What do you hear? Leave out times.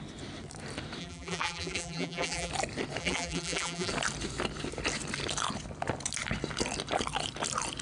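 Close-miked eating: a samosa with rice and butter chicken sauce being bitten and chewed, with many sharp, irregular crunches and mouth clicks.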